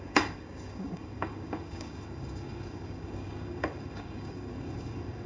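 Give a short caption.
A large kitchen knife cutting through pizza dough and knocking on a marble countertop.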